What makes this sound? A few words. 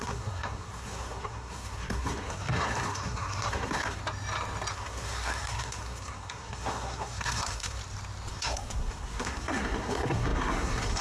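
ladder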